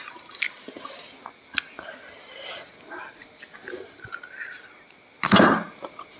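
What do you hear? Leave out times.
Close-miked chewing and biting of fried chicken: wet smacks and small crackles in an uneven patter.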